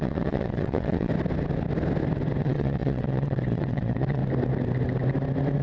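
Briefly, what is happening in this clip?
Motorcycle engine running under way, heard from the rider's own bike, its pitch slowly falling and rising with the throttle. A steady rush of wind runs beneath it.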